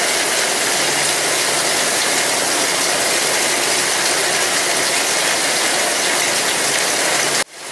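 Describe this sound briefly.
Steady, dense hiss of rain falling.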